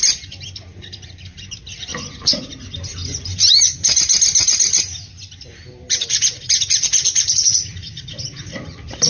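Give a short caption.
Male olive-backed sunbird singing.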